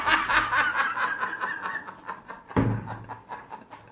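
Several men laughing hard at a joke, the laughter fading over the first two seconds, with a short louder burst about three seconds in.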